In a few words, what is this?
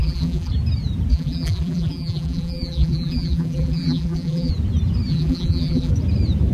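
chirping chorus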